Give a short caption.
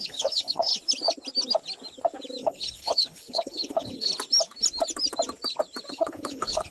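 A flock of jungle chickens calling: a dense, continuous chorus of rapid high peeps.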